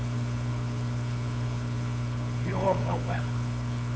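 Steady electrical mains hum, with a brief spoken word or two about three seconds in.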